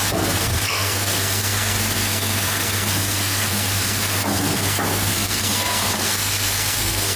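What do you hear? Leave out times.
Fish fillets sizzling in oil in a hot ridged grill pan over a gas flame: a steady frying hiss, with a few short knocks of the pan and utensils scattered through it.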